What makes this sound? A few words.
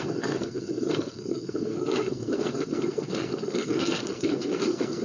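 animal calls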